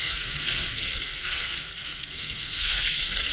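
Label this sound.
skis on snow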